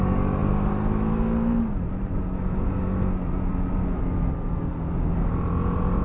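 BMW G 310 R's single-cylinder engine on its stock exhaust, heard from the rider's seat under way. The revs climb for about two seconds, then drop suddenly at what sounds like a gear change, and it runs on steadily, with wind rush on the microphone.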